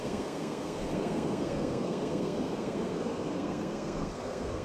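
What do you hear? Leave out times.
Small surf breaking and washing up a sandy beach, a steady rushing sound, with some wind on the microphone.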